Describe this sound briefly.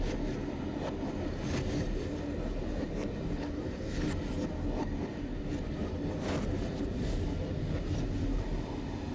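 A train running steadily, heard from the driver's cab: a continuous rumble and hum of the running gear.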